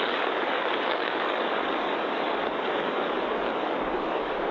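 Starship Super Heavy Booster 7's Raptor 2 engines, 31 of its 33, firing together in a static fire test: a loud, steady rushing noise that holds at an even level throughout.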